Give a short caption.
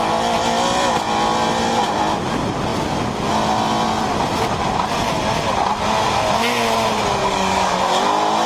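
Renault Clio R3 Maxi rally car's naturally aspirated 2.0-litre four-cylinder engine driven hard, loud throughout, its pitch repeatedly climbing under acceleration and dropping with gear changes and braking for corners.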